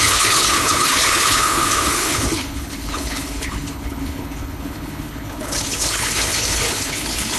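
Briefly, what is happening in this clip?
Rice being washed in a rice-cooker pot over a stainless steel sink.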